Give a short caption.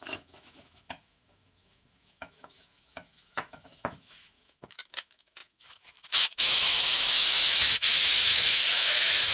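Wooden knife handle being sanded by hand on a sheet of sandpaper.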